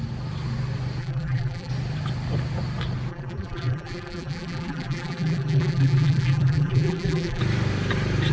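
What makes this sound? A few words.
motor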